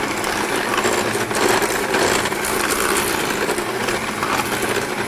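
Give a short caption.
Electric hand mixer running steadily, its beaters creaming soft butter and sugar in a stainless steel bowl.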